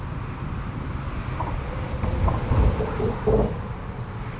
erkrath, an der a3, hinter schallschutzwand
soundmap: erkrath/ nrw
strassenverkehr an brücken dehnungsfuge an deutschlands grösster autobahnbrücke, hinter schallschutzwand, mittags - märz 2007
project: social ambiences/ - in & outdoor nearfield recordings